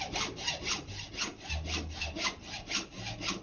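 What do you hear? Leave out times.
Hand hacksaw cutting through a metal shaft, in steady back-and-forth strokes.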